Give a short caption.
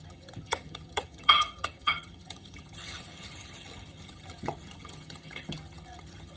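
A wire whisk beats eggs into mashed banana in a glass bowl, giving irregular clicks and clinks of metal on glass.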